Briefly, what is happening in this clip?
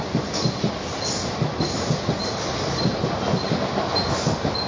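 Indian Railways express train's passenger coaches running fast past, a loud steady rush of wheels on rails with rapid clickety-clack knocks over the rail joints.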